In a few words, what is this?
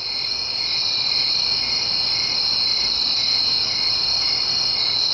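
cricket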